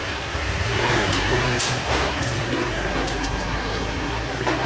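Metal tongs clicking against a stainless steel grill rack several times while slabs of pork belly are arranged on it, over a steady low mechanical hum that comes in about a second in.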